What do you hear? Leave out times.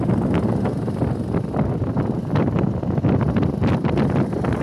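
Heavy wind buffeting on the microphone of a camera carried on a moving vehicle, with road and engine rumble underneath.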